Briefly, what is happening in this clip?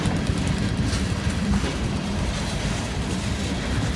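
Great Lakes Central freight train at a grade crossing.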